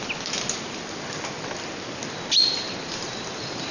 Reinhardswald, Rundweg Nr 6, Schneiders Baum, Zapfen knacken in der Sonne
Reinhardswald, Rundweg Nr 6 von Schneiders Baum, Zapfen knacken in der Sonne, fir cones crackling in the sun
gemeindefreies Gebiet, Germany, 2 October 2011